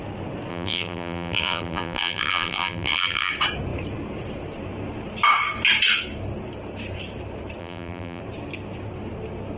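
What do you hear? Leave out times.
Metal spoon clinking and scraping against a metal baking tray while spreading topping over pizza dough.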